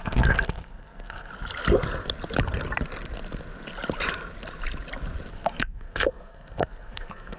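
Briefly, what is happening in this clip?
Sea water sloshing and lapping against a waterproof camera riding at the surface, with many sharp, irregular clicks and knocks as small waves slap its housing.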